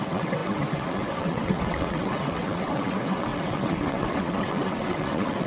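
A steady low engine drone that runs on unchanged, like a motor idling at a distance.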